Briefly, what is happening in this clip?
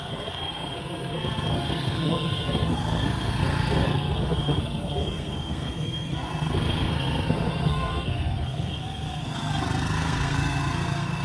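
Many motorcycle engines running together at riding speed, a loud, steady, droning hum.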